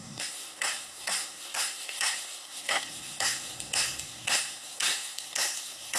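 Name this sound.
chopping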